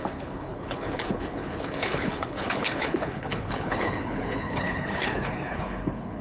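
Irregular clicks and knocks of soldiers' footsteps and gear as a group moves on foot, with a faint steady high tone for about a second and a half starting around three and a half seconds in.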